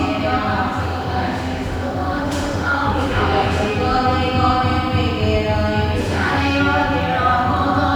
Walking in the temple
Zoom H4n + Rode NT4